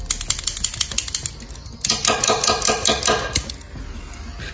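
Small handheld butane torch's igniter clicking rapidly, about eight clicks a second, as it is sparked to light it. There is a first run of clicks, then a louder, denser run from about two seconds in that stops just before the four-second mark.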